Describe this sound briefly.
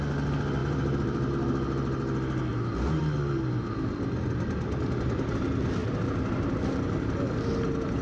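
Yamaha DT125X 125cc two-stroke single with an Arrow exhaust, heard from on the bike.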